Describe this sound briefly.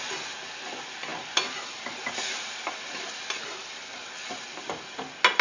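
Chopped apples with sugar and a little water sizzling in a stainless steel saucepan, stirred with a wooden spoon that scrapes and knocks against the pan.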